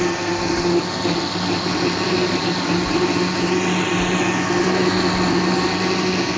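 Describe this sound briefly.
Countertop electric blender running at a steady pitch, blending guava with milk into juice.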